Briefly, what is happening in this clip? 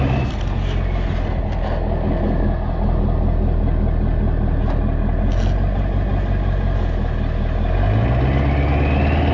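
1996 Ford F350's 7.3 L Powerstroke diesel with a 3-inch straight pipe, driving on a gravel road.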